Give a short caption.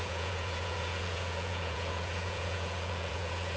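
Farm tractor's diesel engine running steadily under load, a loud, constant low drone.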